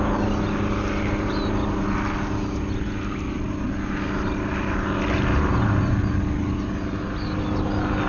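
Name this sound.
motor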